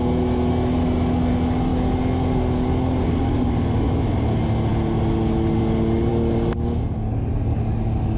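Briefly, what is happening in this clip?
ATV engine running under way, its pitch rising and falling with the throttle.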